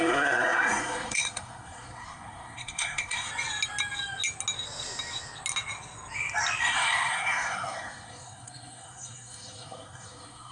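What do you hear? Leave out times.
Rooster crowing several times.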